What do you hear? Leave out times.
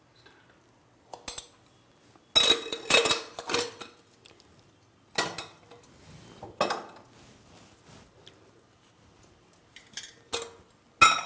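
Intermittent metallic clinks and knocks of steel kitchenware being handled: a small spoon, lidded steel canisters and a stainless steel saucepan.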